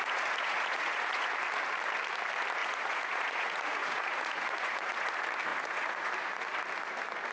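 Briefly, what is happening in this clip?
Theatre audience applauding.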